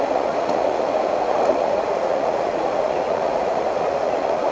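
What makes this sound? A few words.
stream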